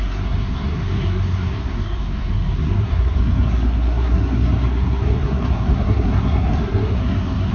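Temsa MD9 LE city bus heard from inside the passenger cabin while driving: a steady low engine and road rumble, with a faint whine that rises gently in pitch from about two and a half seconds in.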